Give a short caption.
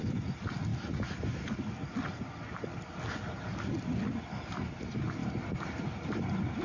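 Footsteps of a person walking at a steady pace along a concrete station platform.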